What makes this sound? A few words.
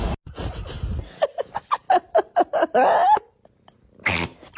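cat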